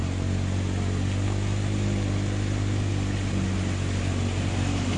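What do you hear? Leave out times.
Motorcycle engine running close up at low revs while riding through deep floodwater.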